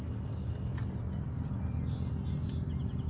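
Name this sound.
engine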